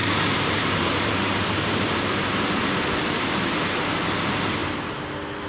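Steady rushing noise that drops quieter about four and a half seconds in.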